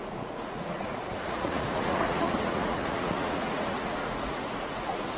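Ocean surf breaking and washing over shoreline rocks, a steady rush that swells about one and a half seconds in and then eases.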